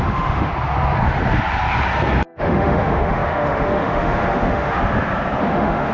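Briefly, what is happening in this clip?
Steady wind rumbling on the camera's microphone outdoors over open water, a continuous loud rushing noise.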